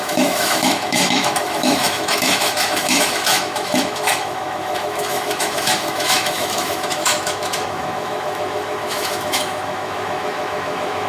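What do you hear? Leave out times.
Corn kernels popping in the heated kettle of an Air-Flo tabletop kettle popcorn machine.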